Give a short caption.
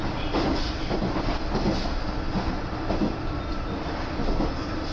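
A diesel railcar running at speed, heard from on board: a steady hum from the drive under a rushing haze of running noise, with repeated clacks of the wheels over rail joints.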